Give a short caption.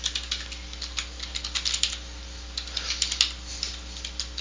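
Computer keyboard typing, faint, in runs of quick keystrokes with short pauses between, over a steady low electrical hum.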